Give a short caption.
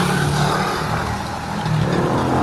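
Street traffic: engines of cars and trucks running and passing in a steady low rumble, with several vehicles swelling up and fading away.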